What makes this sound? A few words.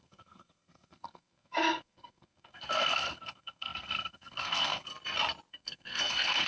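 pouring beans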